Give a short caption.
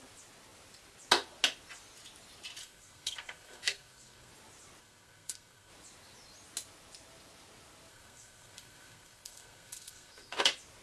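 Scattered sharp clicks and small snaps of water-pump pliers working a small 1:50 scale model excavator boom part.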